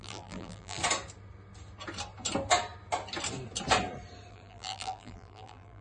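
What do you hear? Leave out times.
Hydraulic shop press being worked to push a seized piston out of a Rootes 1600 cylinder block: a string of irregular metallic clicks and knocks as the load builds on the steel drift, over a steady low hum. The piston does not move.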